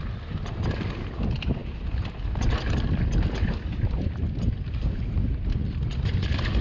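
Wind buffeting the microphone over a steady low rumble, with scattered knocks and rattles.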